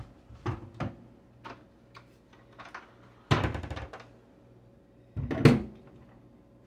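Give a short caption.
Light plastic knocks and rubbing as a Tineco cordless stick vacuum's wand and floor head are handled and wiped down with a cloth.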